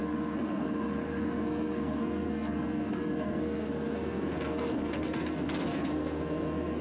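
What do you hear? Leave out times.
Tracked excavator's diesel engine running steadily under load while its bucket digs into the soil, with scrapes and knocks from the bucket.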